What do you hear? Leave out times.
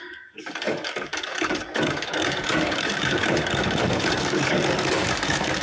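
Flatbed sewing machine stitching a leather sandal strap.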